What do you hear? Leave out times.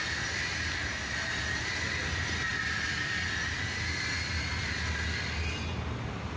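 Car engine idling with a steady low hum.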